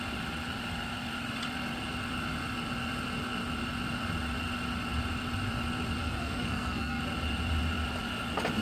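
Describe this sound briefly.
Hydraulic alloy-wheel straightening press running with a steady hum over a low rumble, while the ram is used to straighten a dented rim.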